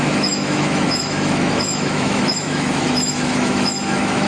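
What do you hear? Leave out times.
Wood pellet production line machinery running: a steady drone of motors and conveyors.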